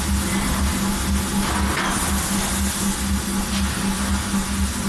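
Industrial machinery running on a forging line's roller conveyor carrying a hot steel bar: a steady hiss over a low hum that pulses a couple of times a second. About two seconds in comes a single sharp burst of noise, the loudest sound here.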